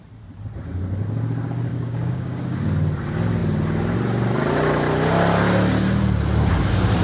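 A full-size 4x4's engine revving through a muddy trail, rising and falling in pitch and getting louder as it approaches. Near the end comes a loud rush of splashing mud and water as it ploughs through a puddle.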